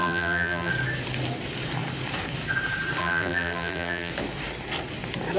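Yardlong beans, pechay and tofu sizzling in a nonstick pan while a spatula stirs them, with scattered clicks of the spatula against the pan. A brief voice sounds near the end.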